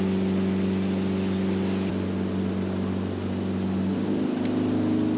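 Boat engine running steadily; its note shifts about two seconds in and steps up in pitch about four seconds in as the engine speeds up.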